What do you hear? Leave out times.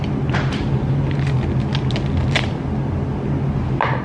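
Small clicks and taps of earrings and their packaging being handled.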